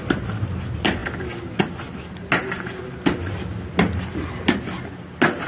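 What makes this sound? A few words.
marching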